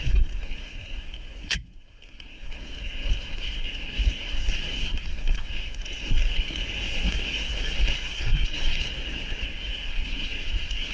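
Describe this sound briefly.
Wind buffeting an action camera's microphone, mixed with the hiss of skis running through powder snow, with irregular low thumps throughout.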